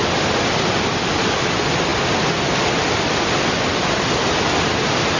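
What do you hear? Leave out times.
Cascading waterfall: a mountain brook in high flow rushing down over boulders in a steady, loud roar of falling water that doesn't change.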